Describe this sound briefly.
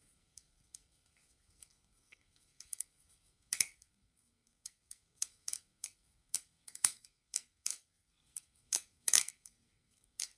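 Vantac Speeder balisong with titanium handles being flipped in one hand.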